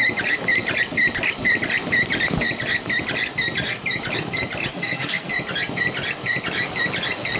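Old hand-turned rice winnowing machine for blowing off chaff, being cranked, with a steady rhythm of short high squeaks, about four a second, as it turns.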